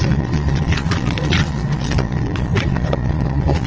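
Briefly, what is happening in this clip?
Cardboard and paper packaging of a smartwatch box being handled and pulled apart: scattered crackles, taps and scrapes over a steady low background rumble.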